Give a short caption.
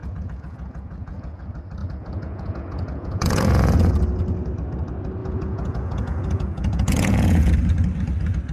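2005 Kawasaki Vulcan 1600 Classic V-twin with aftermarket Cobra exhaust pipes, running as the bike is ridden with a deep, steady rumble.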